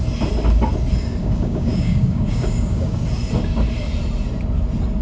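Diesel railcar running along the line, a steady low rumble of engine and wheels on track. A thin high-pitched squeal sounds through the first half.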